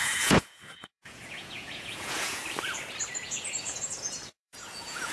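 A steady high trill of night insects, cut by a single loud click about half a second in. After a brief gap come early-morning birds chirping and calling, with a short dropout near the end.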